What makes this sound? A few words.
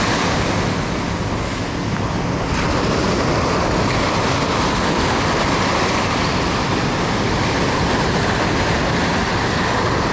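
ocean waves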